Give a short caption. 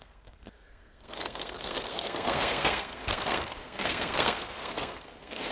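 Brown kraft packing paper being pulled from a wooden shipping crate and crumpled.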